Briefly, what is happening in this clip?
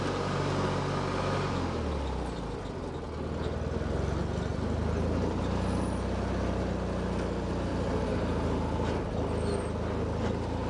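Hydrostatic riding lawn mower being driven: its engine runs steadily along with a whine from the drive, and the new motion drive belt is not slipping or squawking.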